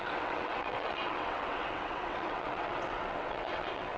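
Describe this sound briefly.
New York City subway train running along open track, heard from inside a car.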